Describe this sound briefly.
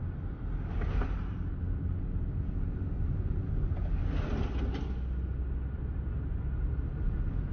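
A car driving on the road: a steady engine and road rumble, with the engine pitch rising and falling as it accelerates and changes gear.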